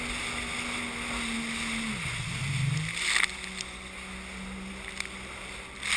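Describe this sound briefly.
Sea-Doo personal watercraft engine running steadily.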